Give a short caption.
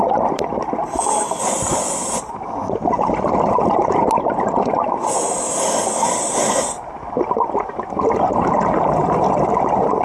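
A scuba diver breathing through a regulator underwater.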